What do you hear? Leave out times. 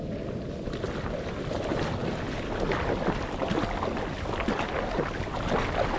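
Water sloshing and splashing around a surfboard as it is hand-paddled through whitewater, heard from a camera on the board's nose. It starts as a low rush of water.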